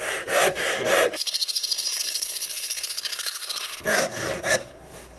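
Disposable handsaw cutting through a length of timber: back-and-forth rasping strokes, with a stretch of faster, finer, higher rasping from about a second in, then a couple more strokes, quieter near the end.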